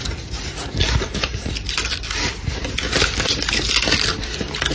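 Dried liquid latex being peeled slowly off a styrofoam mannequin head: faint, irregular crackling and tearing as the thin latex skin pulls away from the foam.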